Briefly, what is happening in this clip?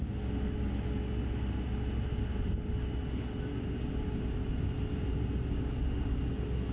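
Diesel engines of two Sakai pneumatic-tyred road rollers running steadily as they roll slowly over fresh asphalt: a steady low rumble.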